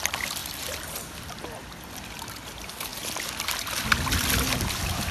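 Outdoor ambience: a steady hiss with scattered faint clicks, then wind buffeting the microphone, a low rumble that grows louder from about three and a half seconds in.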